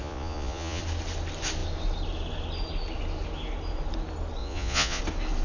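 Steady low rumble with two brief rustling swishes, about one and a half and four and a half seconds in, and a few faint high chirps.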